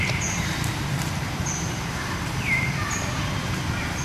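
Birds calling: a short whistle that slides down in pitch, heard twice, and brief high peeps about once a second, over a steady low rumble.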